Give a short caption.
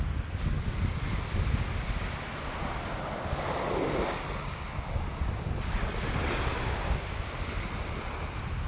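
Small waves breaking and washing up a sandy beach.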